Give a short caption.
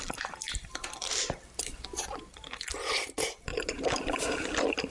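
Close-miked biting and chewing of a chilled peach stuffed with whipped cream and Nutella: juicy chewing with many small, irregular crunchy clicks.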